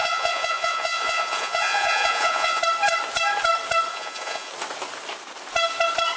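Bells rung by hand at the race start, clanging in a steady rhythm of about three strikes a second, each strike ringing on; a second, higher-pitched bell joins in for a couple of seconds, and the ringing stops briefly a little past four seconds before starting again.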